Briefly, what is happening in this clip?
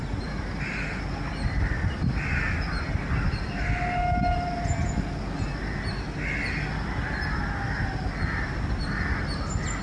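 Crows cawing over and over.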